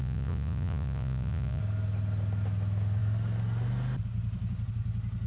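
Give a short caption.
CFMOTO ZForce 800 EX side-by-side's V-twin engine running at low speed, with a faint whine that rises and falls.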